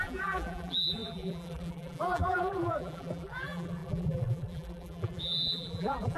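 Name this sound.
football kick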